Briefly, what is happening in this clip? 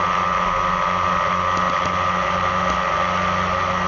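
Multirotor drone's motors and propellers running steadily while it hovers, a loud high-pitched whine with a low hum beneath, its pitch wavering slightly as the motors adjust.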